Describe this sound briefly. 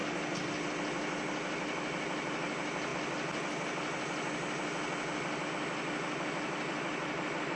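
Napkin paper folding machine running steadily, a fast, even mechanical clatter.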